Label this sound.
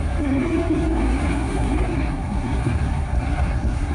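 construction machinery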